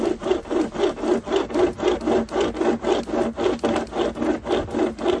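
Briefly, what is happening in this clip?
Manual pocket chain saw with a 63-tooth chain, pulled back and forth by its nylon straps, cutting through a tree branch: a rapid, even run of rasping strokes.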